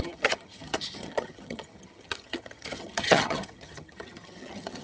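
Irregular knocks, clicks and scuffs, with a louder scraping rustle about three seconds in.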